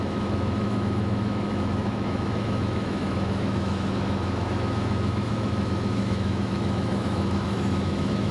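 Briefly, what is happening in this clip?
Diesel locomotive engines running steadily, slowly growing louder.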